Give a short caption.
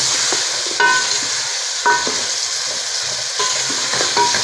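Diced kaddu (gourd) with onion and spices sautéing in oil in an aluminium pot, a steady frying sizzle, while a wooden spoon stirs and scrapes it. Several sharp, briefly ringing knocks come at uneven intervals as the spoon hits the metal pot.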